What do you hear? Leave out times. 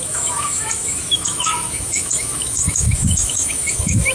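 Small birds chirping in quick, short notes over a steady high insect drone, faint.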